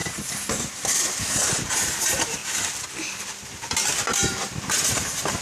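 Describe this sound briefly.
Handling noise from unpacking a turbo broiler: irregular clinks and knocks of its perforated stainless steel rack and glass bowl, with rustling of the packing.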